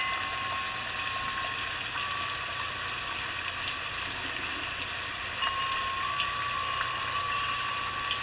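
Ambient background track of steady running-water hiss with thin, sustained chime-like tones that come and go, more of them in the second half.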